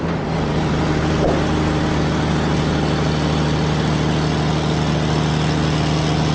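A steady, engine-like motor hum, with a single click about one and a half seconds in. It cuts off abruptly near the end.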